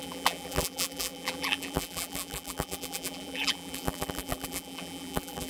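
MIG welder tack-welding a steel body panel: the irregular crackle and sputter of the welding arc, with a faint steady hum underneath.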